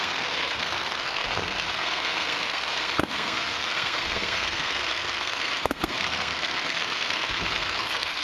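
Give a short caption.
Aerial fireworks display.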